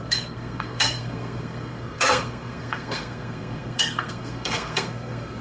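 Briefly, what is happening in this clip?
A metal serving utensil clinking against a metal baking pan and a ceramic plate as pieces of baked manicotti are lifted out and plated. It makes a string of short, sharp clinks with a brief ring.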